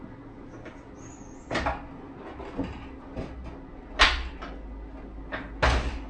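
Windows being worked open and shut, with a few sharp knocks and clatters of the frames and latches, the loudest about halfway through, as the latches are tried and fail to lock.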